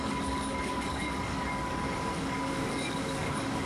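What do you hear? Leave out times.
A GE P42DC diesel locomotive hauling a passenger train out of the station, its engine running steadily while the wheels give a thin, steady squeal on the curved track through the switches.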